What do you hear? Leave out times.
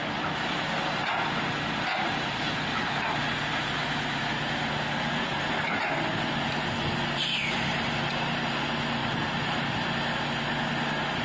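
CAT 320C tracked hydraulic excavator's diesel engine running steadily while digging.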